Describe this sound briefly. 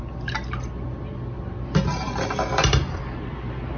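Stainless steel ladle scooping hot frying oil out of a frying pan and pouring it into a bowl: three rounds of metal clinking against the pan.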